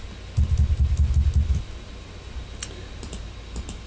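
Computer keyboard being typed on: a quick run of about eight dull thuds, then a few light clicks near the end.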